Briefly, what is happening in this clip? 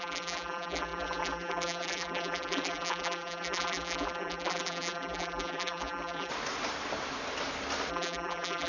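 Steady rainstorm: rain falling in an even hiss, with individual drops splatting close by. The splats come thicker in the later part.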